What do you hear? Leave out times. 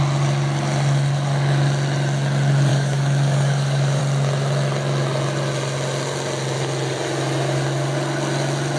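Red International Harvester Farmall pulling tractor's diesel engine running hard under load as it drags a weight-transfer sled, with a steady high whine over the engine note.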